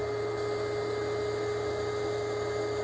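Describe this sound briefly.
Sandblast cabinet in use: the blast gun hissing steadily as abrasive strips paint from a small pressed-steel toy part, over a steady machine drone.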